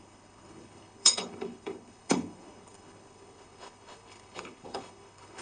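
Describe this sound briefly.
Sharp metal-on-metal clinks of a long steel bar being handled against and set into a steel toolpost clamp.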